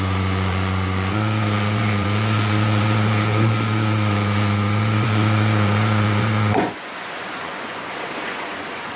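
A loud, steady low drone of several held tones, stepping slightly up in pitch about a second in, that cuts off abruptly about six and a half seconds in; after that only a faint steady hiss.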